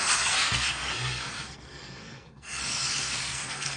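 Paper tissue rubbing against the plastic loudspeaker cabinet, wiping dust off it in two long scrubbing passes with a short pause about two seconds in.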